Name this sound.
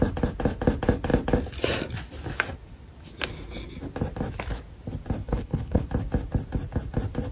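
coloured pencil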